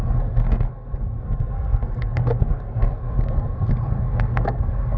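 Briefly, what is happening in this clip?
Steady wind and road rumble on the microphone of an action camera mounted on a racing bicycle riding at speed in a pack, with scattered sharp clicks.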